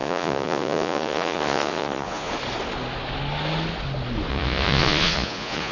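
Wind buffeting the microphone and water rushing and splashing along the hull of a Chrysler 22 sailboat driving through choppy water in strong wind, with a louder wave splash about five seconds in.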